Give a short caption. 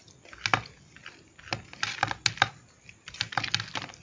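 A person eating rice and curry by hand: chewing with irregular sharp clicks and wet smacks coming in little clusters, and fingers mixing rice on a steel plate.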